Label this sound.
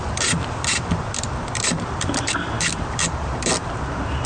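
ratchet wrench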